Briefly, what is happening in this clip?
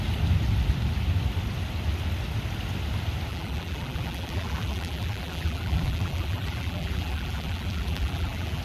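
Heavy rain pouring onto a flooded street: a steady hiss with a low rumble underneath.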